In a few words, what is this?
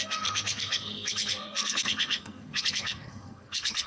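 myna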